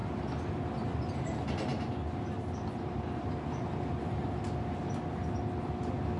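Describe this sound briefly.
Scania L94UB Wright Solar single-deck bus cruising at a steady speed, heard from inside near the front doors: steady engine and driveline drone with road and tyre noise, and a steady high whine over it.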